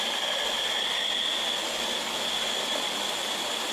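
Steady background hiss with a faint, constant high-pitched whine: the recording's noise floor in a pause between speech.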